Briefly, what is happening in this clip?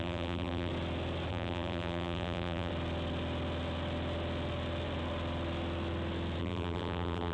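Cessna 182's six-cylinder piston engine and propeller at full takeoff power, heard from inside the cabin: a loud, steady drone through the takeoff run and climb.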